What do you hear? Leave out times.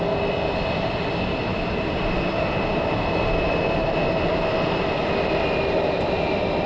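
Airbus A321-200 jet engines running at taxi power: a steady roar with a high whine that slowly rises in pitch and falls back again.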